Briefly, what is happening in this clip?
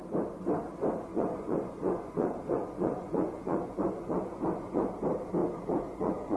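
Steam locomotive exhaust beats.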